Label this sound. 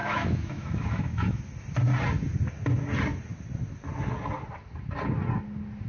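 stirring pot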